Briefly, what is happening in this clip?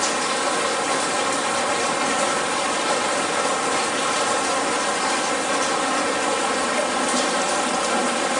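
The rain of a 'Pavilion of Rain' installation falling steadily as a constant rush of water, with a steady hum running through it. It does not change or let up.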